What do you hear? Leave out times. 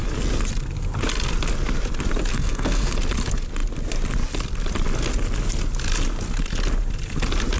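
Electric mountain bike riding fast down a dirt forest trail: a steady rush of tyre noise, with frequent rattles and clacks from the chain and frame over bumps. Wind buffets the camera microphone with a low rumble.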